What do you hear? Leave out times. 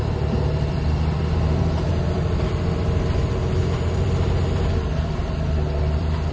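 Lion bus diesel engine running steadily as the bus drives off, heard from inside the cab.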